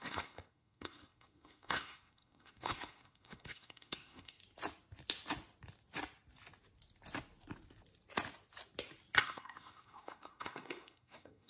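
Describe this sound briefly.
Hands handling thin plastic cups and packaging, with irregular crinkling and tearing crackles and a few louder snaps, as slime and squishy toys are pressed and dropped into a glass tray.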